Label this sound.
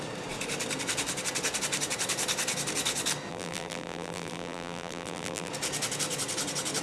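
sandpaper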